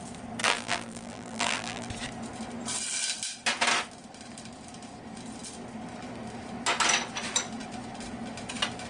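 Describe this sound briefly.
Small dishes and a spatula clinking and scraping against a stainless steel pot as sauce ingredients are tipped in.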